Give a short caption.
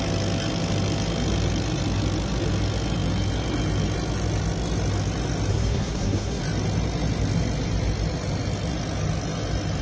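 CO2 laser cutting machine running as it cuts: a steady mechanical hum with a regular low throb.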